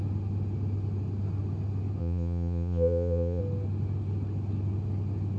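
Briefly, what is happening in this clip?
Steady drone of the ATR 72-500's Pratt & Whitney PW127 turboprop engine and propeller heard inside the passenger cabin in flight, with a deep even hum.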